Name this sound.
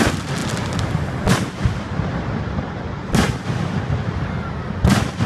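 fireworks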